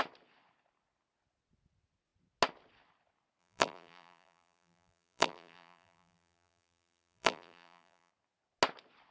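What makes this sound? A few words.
pistol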